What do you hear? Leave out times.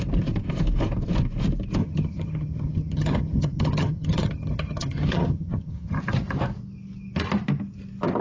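Screwdriver backing Phillips-head screws with washers out of a plastic access panel: a dense run of small clicks, ticks and knocks of metal on plastic.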